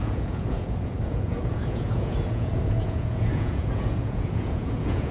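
Diesel locomotive and its train of cars shunting, a steady low rumble.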